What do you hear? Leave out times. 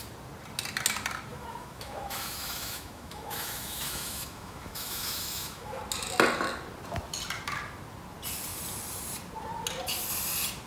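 Aerosol spray paint can sprayed in many short bursts of hiss, with gaps between them. Three sharper knocks stand out along the way.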